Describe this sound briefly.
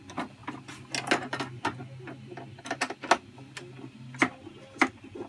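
Screwdriver driving short self-tapping screws into 3D-printed plastic: irregular sharp clicks and small scrapes as the screw is turned and the driver regripped, over a steady low hum.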